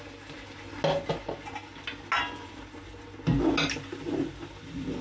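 Kitchen utensils knocking and scraping: a spatula knocking and scraping blended onion-garlic paste out of a blender cup into a pan, then a wooden spoon stirring it against the pan. There are sharp knocks about a second in and about two seconds in, and a quick cluster of clatters a little past halfway.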